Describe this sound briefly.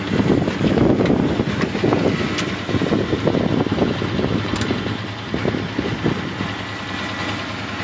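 1971 Chevelle's engine idling steadily.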